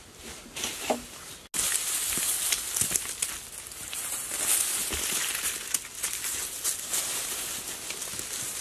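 Hands scooping and scattering loose dry soil over dry grass thatch: a dense rustling and crackling made of many small gritty clicks, quieter at first and louder from about one and a half seconds in.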